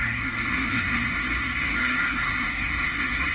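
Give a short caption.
Westfield Megabusa's Suzuki Hayabusa inline-four motorcycle engine running hard around a race track, its pitch rising and falling with throttle and gear changes.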